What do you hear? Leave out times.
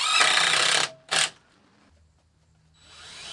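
Cordless drill driving screws into a wooden frame.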